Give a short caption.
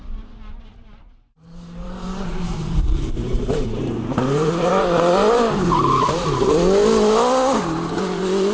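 Competition car engines running hard, the pitch climbing and dropping with gear changes and braking.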